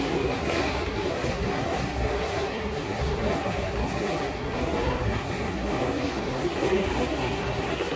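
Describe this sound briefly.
A Tokyo Metro Hanzomon Line train pulls out of an underground station, its wheels and motors running along the platform.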